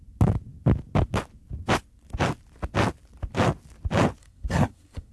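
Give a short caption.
Ear cleaning close to the ear.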